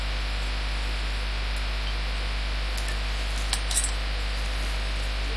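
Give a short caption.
Steady low electrical hum and room noise, with a few faint scattered clicks and taps from handling a soldering iron, a perforated circuit board and a small component.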